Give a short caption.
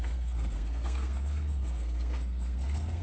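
Old truck's engine running under load while driving over rough ground, heard from inside the cab as a loud, deep drone, with scattered knocks and rattles.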